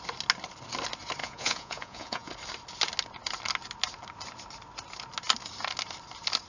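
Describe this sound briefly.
Origami paper crinkling and rustling in quick, irregular crackles as fingers fold it and press its creases flat, over a faint steady high tone.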